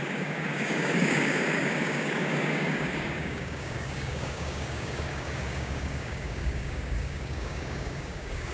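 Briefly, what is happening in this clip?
Small waves washing onto a sandy beach, with wind rumbling on the microphone.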